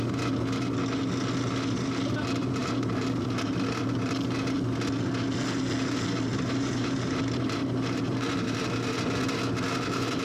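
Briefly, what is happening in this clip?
Drill press running with a steady hum as the bit drills into a small metal block clamped in a vise.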